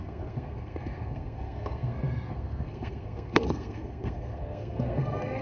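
A tennis ball struck by a racket on a serve: one sharp crack about three and a half seconds in, with a couple of fainter hits around it, over low background chatter and wind rumble on the microphone.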